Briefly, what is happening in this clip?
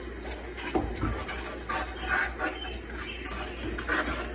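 Wooden spoon stirring cooking playdough as it thickens in a metal saucepan: irregular soft scrapes and squelches.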